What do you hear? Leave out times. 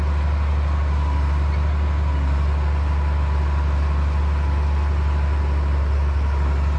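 Komatsu D60P bulldozer's diesel engine running steadily, a deep even drone that holds the same level throughout.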